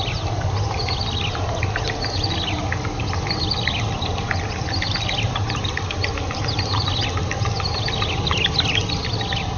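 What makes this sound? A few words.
bird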